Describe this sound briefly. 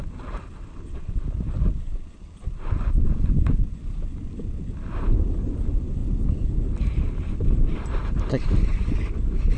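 Low rumbling wind noise on the microphone over a small wooden boat, with a few sharp clicks and knocks of a spinning rod and reel being handled as a lure is cast and retrieved.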